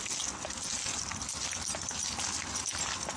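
Footsteps and light scuffing on asphalt from a person walking a leashed pit bull, with irregular small clicks.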